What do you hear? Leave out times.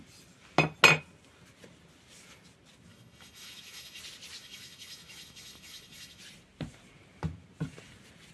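Hands working soft yeast dough on a floured wooden board: soft rubbing and stretching of the dough.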